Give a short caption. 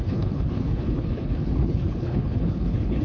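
Steady, deep cabin noise inside an Airbus A320-214 on short final, heard from the rearmost row: its CFM56 engines and the airflow over the airframe.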